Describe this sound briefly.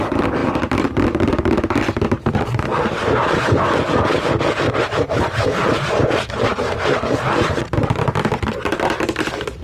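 Long press-on fingernails rapidly tapping and scratching on a cardboard product box held close to the microphone, a dense crackle of clicks and scrapes.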